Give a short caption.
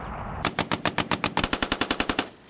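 Machine-gun fire.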